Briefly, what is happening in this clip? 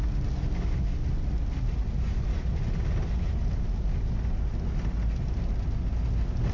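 Vehicle engine running and tyres rumbling on a wet dirt road, heard from inside the cabin.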